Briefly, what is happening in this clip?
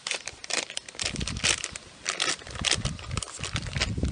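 Plastic film wrapping crinkling and crackling as it is cut with a knife and peeled off a block of cheese on a wooden cutting board.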